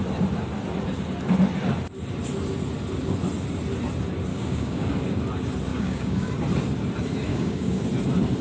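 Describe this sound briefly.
Passenger train running at speed, heard from inside the carriage: a steady low rumble with irregular knocks and clatter from the wheels on the rails.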